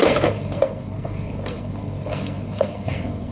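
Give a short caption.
Plastic toy garbage truck being handled and turned over.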